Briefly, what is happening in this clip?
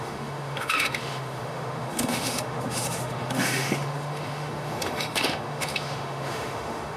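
Perforated metal lids being unscrewed from glass mason feeder jars and set down on wooden hive bars, with scattered clicks, clinks and scrapes of metal and glass.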